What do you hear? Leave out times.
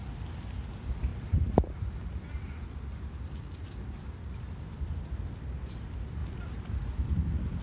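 Low, steady rumble of wind buffeting the microphone and bicycle tyres rolling on a paved path while riding.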